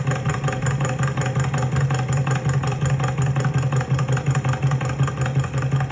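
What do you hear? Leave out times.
Small hot-air Stirling engine model running, its crank, connecting rod and flywheel making a fast, even, rhythmic clatter over a steady low hum.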